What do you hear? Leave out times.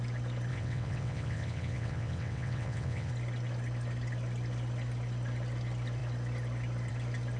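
Saltwater aquarium sump and refugium running: water trickling and splashing steadily over a constant low hum.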